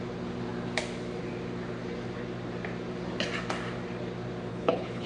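A steady mechanical hum from a kitchen appliance or fan, with about five light clinks of a metal fork against a mixing bowl as fish pieces are tossed in flour coating.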